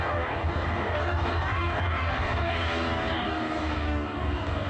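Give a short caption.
Paramotor's engine and propeller droning in flight overhead.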